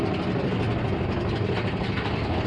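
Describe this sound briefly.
Mine-train roller coaster cars rumbling and rattling steadily along the track.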